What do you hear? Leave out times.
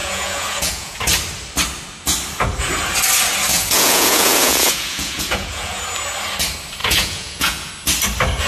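Pneumatic wire-bending machine cycling.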